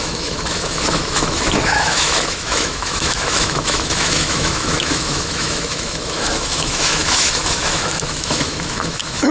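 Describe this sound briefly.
Mountain bike rolling over a leaf-covered dirt trail: steady tyre noise with frequent rattles and knocks from the bike over bumps.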